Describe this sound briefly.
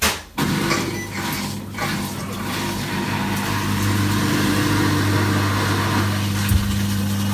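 Toshiba top-load washing machine starting its spin cycle and draining.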